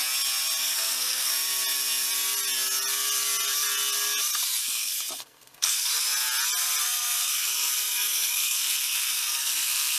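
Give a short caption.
Black Spur corded jigsaw cutting a curve through a wooden board, its motor whining steadily as the blade saws.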